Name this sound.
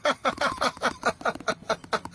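laughter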